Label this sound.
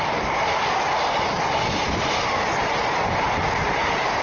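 freight train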